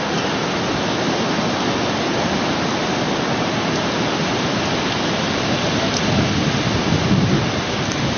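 Steady rushing noise of seashore wind and surf, with wind rumbling on the microphone, strongest about six to seven seconds in.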